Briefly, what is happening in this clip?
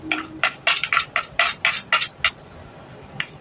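A spoon knocking and clinking against a bowl.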